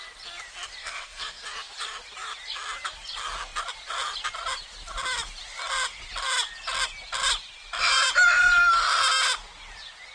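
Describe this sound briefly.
Chickens clucking.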